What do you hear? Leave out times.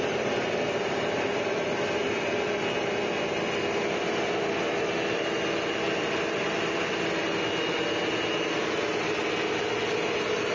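Passenger riverboat's engine running steadily while under way, an even mechanical hum.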